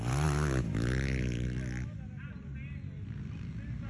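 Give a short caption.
Several 230cc motocross bikes racing on a dirt track, their engines revving up and down one after another as they pass and accelerate out of the turns.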